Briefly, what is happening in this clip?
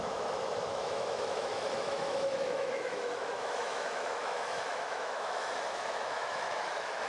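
Electric-locomotive-hauled passenger train passing close at speed.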